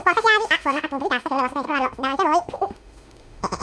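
A man's wordless, high-pitched vocal noises with strongly sliding pitch, the strained sounds of someone struggling to open a small box. They are followed near the end by a brief high hiss.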